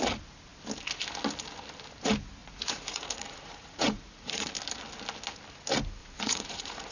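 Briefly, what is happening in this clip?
Clear slime full of Bingsu beads being squished and stretched by hand, giving crunchy crackles and pops.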